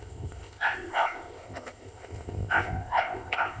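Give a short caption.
A dog yapping in short, high yelps that drop sharply in pitch, six or so in three bursts.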